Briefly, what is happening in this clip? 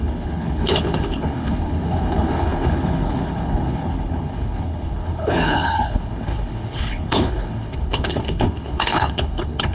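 A steel breaker bar and a 3D-printed aluminum socket clinking and knocking as they are handled on a car wheel's lug nuts. Sharp metallic clinks come scattered through.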